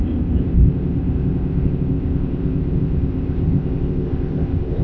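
Steady low rumble of cabin noise inside an Airbus A320 in flight, the airliner's engines and airflow heard from a window seat.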